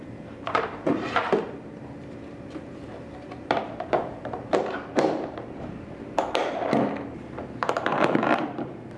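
Plastic lunch box handled on a wooden table: short runs of knocks and clicks as the clear Ecentio lid is set on the box and its latch clips are snapped shut.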